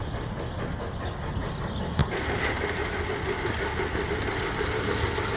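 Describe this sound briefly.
G-scale LGB model steam locomotive train running on garden-railway track: a steady running noise.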